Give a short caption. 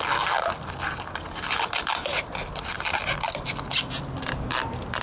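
Hand snips cutting painted sheet-metal roof trim: a series of short, sharp snips and scrapes of metal at irregular intervals.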